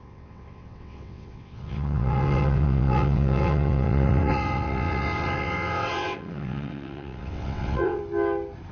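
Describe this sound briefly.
Train horns fitted to semi trucks blowing.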